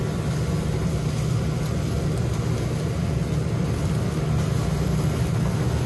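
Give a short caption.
Steady low mechanical hum of a running fan motor by the charcoal grill, with a few faint clicks.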